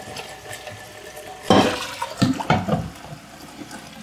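Kitchen tap running steadily into a stainless steel pot in the sink, with one sharp clink a little under two seconds in and a few lighter knocks after it as a glass Erlenmeyer flask is set down into the pot.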